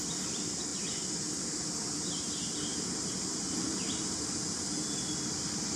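Outdoor ambience dominated by a steady, high insect drone, with a few faint, brief bird chirps scattered through it and a low steady hum underneath.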